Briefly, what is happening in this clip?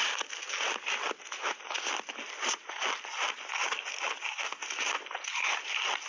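Reshaped ice with mixed fruit being bitten and chewed close to the microphone: continuous, dense crunching and crackling as the ice breaks up between the teeth.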